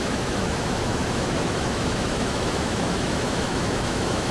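Steady rush of a waterfall down in a slot canyon.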